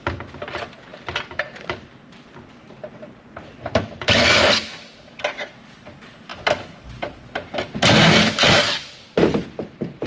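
Cordless driver running in two short bursts, about four and eight seconds in, backing screws out of a computer's metal power supply housing. Between and after the bursts, clicks and knocks of metal parts and screws being handled.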